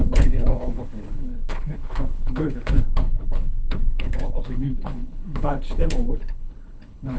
naar boven onder de molenkap zonder te malen
de trap op, tussenverdieping en dan boven onder de kap
taking the little stairs to go up under the roof of the windmill